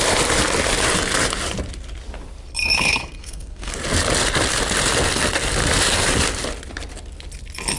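Ice cubes being handled and dropped into an old-fashioned glass: rustling and rattling, with one ringing glass clink about two and a half seconds in.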